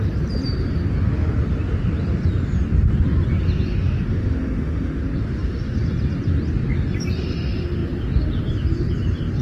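Beach ambience: a steady low rumble of wind and distant surf, with a few faint high bird chirps here and there and one soft thump about two and a half seconds in.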